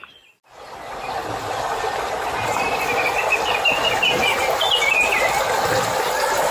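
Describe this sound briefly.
Garden birdsong: several small birds singing and chirping.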